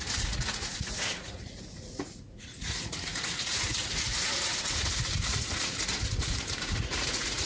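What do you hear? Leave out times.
Plastic wrapping of a catheter kit crinkling and tearing as it is opened by hand.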